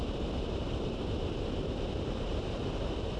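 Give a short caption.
Volkswagen Polo 9N3 driving at speed, picked up by a camera mounted outside the car: a steady rush of wind on the microphone over a low road rumble, with a constant high hum on top.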